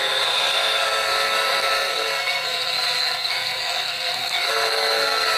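Digitrax sound decoder in a Kato SD70MAC model locomotive sounding its diesel air horn through a small Soundtraxx Mega Bass speaker: two held blasts, the second starting about four and a half seconds in, over the decoder's steady diesel engine sound.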